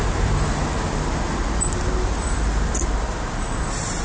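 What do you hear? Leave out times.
City street traffic: car and bus engines running with a steady low hum as vehicles pass.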